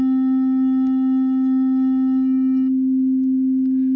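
Steady sine-wave test tone from Ableton Live, held at the edge of clipping. For the first three seconds or so a faint distorted edge of added overtones rides on it, then they drop out and the clean pure tone carries on alone.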